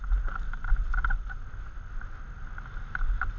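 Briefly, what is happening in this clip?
Mountain bike ridden fast down a dirt singletrack, heard from a helmet camera: wind rumble on the microphone over the steady rattle of the bike.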